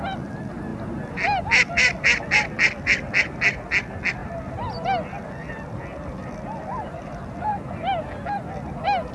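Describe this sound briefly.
Waterbirds calling: many short calls that rise and fall in pitch throughout.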